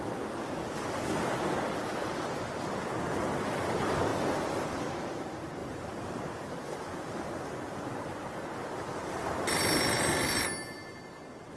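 Steady rush of waves breaking on a beach. About nine seconds in, a telephone rings once for about a second.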